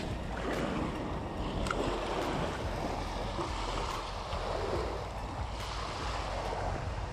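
Small waves washing and lapping onto the shoreline, swelling and ebbing every second or two, with wind rumbling on the microphone.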